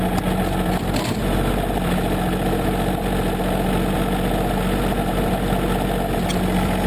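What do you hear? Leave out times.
John Deere 770 compact tractor's three-cylinder diesel engine running steadily at an even pitch while the tractor pushes snow with its front loader bucket.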